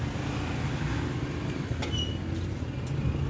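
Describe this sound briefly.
A motor vehicle engine running steadily amid street traffic.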